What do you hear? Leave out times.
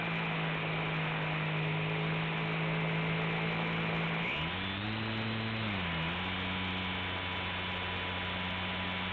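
Super Cub LP's motor and propeller heard from a camera on the plane in flight, with wind rush.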